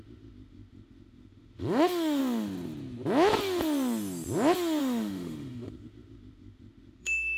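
Sport motorcycle engine idling and blipped three times, each rev climbing sharply and falling back to idle. A short high ping with a click sounds near the end.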